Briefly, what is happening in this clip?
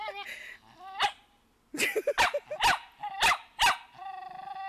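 Shetland sheepdog barking at another dog in repeated sharp clusters, with drawn-out high whines between them: the nervous barking of a dog that has become wary of other dogs.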